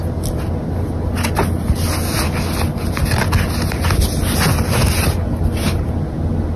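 Soft rustling and scratching of cloth with scattered small clicks, as a cat paws at a belt that a hand is covering with a T-shirt; the rustling stops about five and a half seconds in.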